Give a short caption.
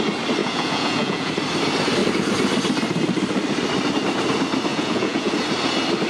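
Electric freight locomotive approaching and passing at speed, a tone from it falling in pitch as it goes by. A long train of container wagons follows, rumbling and clacking steadily over the rail joints.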